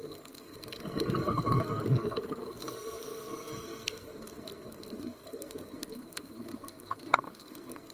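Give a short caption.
Scuba diver breathing through a regulator underwater: a short hiss on each inhale.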